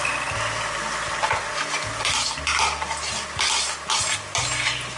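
Beaten egg poured into hot oil in a nonstick pan, sizzling as it starts to fry, with scattered sharp crackles and pops.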